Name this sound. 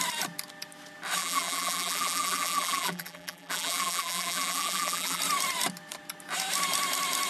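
sewing machine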